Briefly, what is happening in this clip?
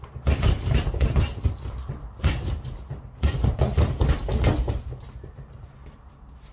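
Boxing gloves punching an Everlast Powercore freestanding bag in combinations.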